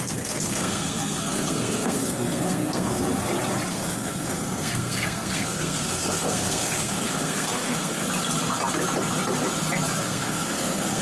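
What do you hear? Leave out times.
Bath tap running, a steady stream of water pouring into the tub.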